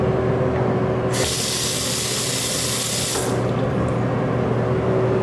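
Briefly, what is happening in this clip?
Single-handle bathroom sink faucet running into a porcelain basin.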